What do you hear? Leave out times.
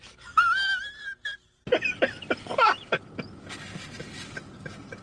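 Close-miked chewing of crispy food.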